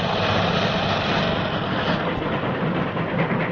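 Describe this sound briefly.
Steady roar of military vehicles on the move.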